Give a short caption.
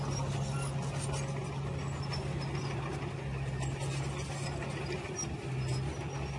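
A dump truck's engine runs steadily at a raised idle, driving the hydraulic hoist as the bed tips and the load of soil is dumped.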